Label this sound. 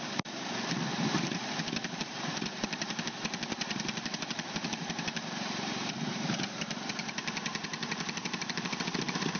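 riding mower engine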